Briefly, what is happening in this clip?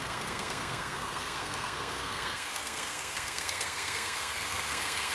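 OO gauge model steam locomotive and coaches running on track.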